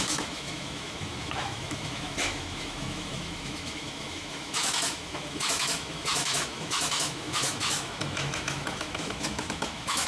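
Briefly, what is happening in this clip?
Irregular short knocks and scraping strokes of hand work on bamboo: two single strokes.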